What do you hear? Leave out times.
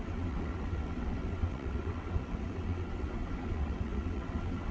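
Steady blowing of the air-conditioning blower at the dash vents, over the low hum of a 1986 Mercedes-Benz 560SEL's V8 idling, heard inside the cabin, with the freshly recharged R134a air conditioning running.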